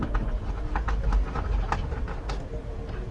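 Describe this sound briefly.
Irregular plastic clicks and knocks from hands handling parts inside an opened desktop PC case: the plastic CPU air shroud being lifted out and cable connectors being unplugged.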